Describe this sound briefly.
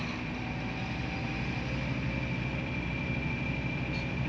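Scania N230UD Omnidekka double-decker bus heard from inside while driving: its five-cylinder diesel engine running under way.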